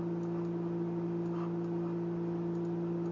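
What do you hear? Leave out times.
Typing on a computer keyboard.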